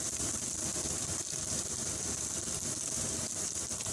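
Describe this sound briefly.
Hot oil sizzling and crackling steadily in a frying pan as coated black sea bream offcuts fry as karaage, with a couple of light clicks.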